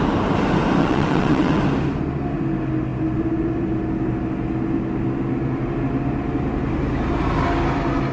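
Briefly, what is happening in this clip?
Car driving at road speed, heard from inside the cabin: steady engine and tyre noise.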